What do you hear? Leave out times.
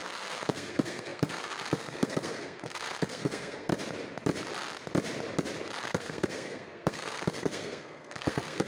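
Aerial fireworks going off overhead.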